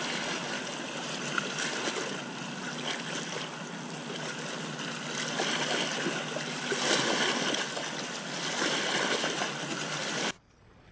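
Steady outdoor rush of wind and water. It cuts off abruptly near the end and drops to a much fainter hiss.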